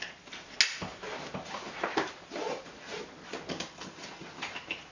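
Nylon backpack straps and fabric rustling as a rolled bag is strapped onto the top of a backpack by hand, with a string of sharp clicks and knocks, the loudest about a second in.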